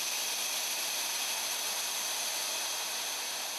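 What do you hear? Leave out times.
High-pressure air blasting out of a breathing apparatus cylinder whose valve has been broken off.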